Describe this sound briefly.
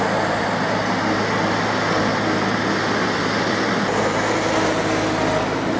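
John Deere 260 skid steer's diesel engine running steadily as the machine drives and grades dirt.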